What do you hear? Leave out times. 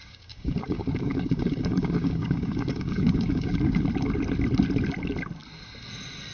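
Scuba diver breathing through a regulator underwater.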